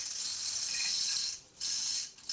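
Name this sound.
hoist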